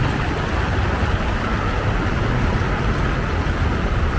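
Steady heavy rain falling on a wet street, with a low rumble of idling vehicle engines underneath.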